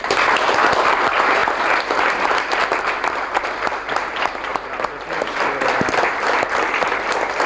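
Audience applauding: dense, even clapping from a roomful of people that starts abruptly in the first half second, eases off slightly toward the end and is cut off.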